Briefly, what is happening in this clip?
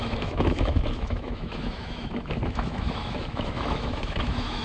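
Mountain bike descending a bumpy dirt trail: the tyres rumble over the ground while the bike rattles and clatters over rough spots, with frequent sharp knocks throughout.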